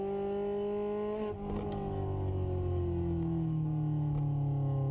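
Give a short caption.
Honda Civic EF sedan's four-cylinder engine accelerating, heard from inside the car.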